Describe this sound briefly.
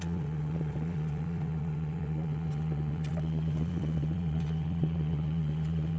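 Sailing yacht's inboard engine running at a steady speed while motoring: a constant low drone, with a few faint clicks.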